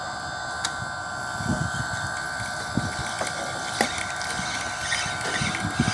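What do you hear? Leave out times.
Steady hum of a boat engine running, with scattered light knocks and low thumps from gear and the wooden boat.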